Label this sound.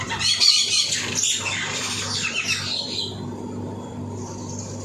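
myna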